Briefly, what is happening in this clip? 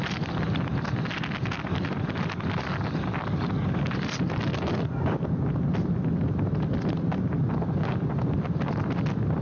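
Wind buffeting the microphone of a camera on a moving e-bike.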